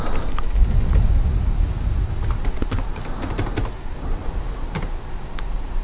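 Typing on a computer keyboard: scattered key clicks, with a quick run of keystrokes around the middle.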